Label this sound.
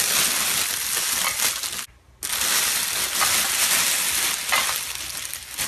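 packaging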